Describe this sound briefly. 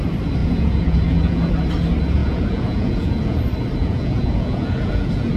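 Muffled rumble of a taxiing jet airliner, a Boeing 737, heard through terminal glass.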